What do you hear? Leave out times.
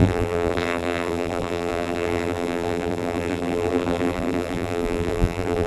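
Aircraft engine running with a steady hum, over an uneven low rumble like wind on the microphone.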